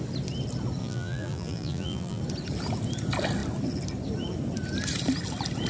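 A bird calling over and over, a short up-and-down note about once a second, over a steady thin high-pitched whine and low outdoor background noise. There are a couple of brief faint rustles midway through.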